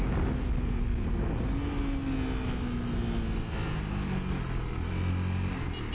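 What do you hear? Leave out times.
Honda CBR250R's single-cylinder engine under way, heard from the rider's seat with wind rushing over the microphone.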